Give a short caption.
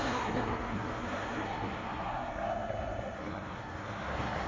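A convoy of road vehicles driving past one after another: a Volkswagen van, a saloon car and a small box truck.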